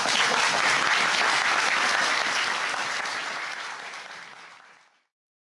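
Audience applauding, starting loud and dying away to nothing about five seconds in.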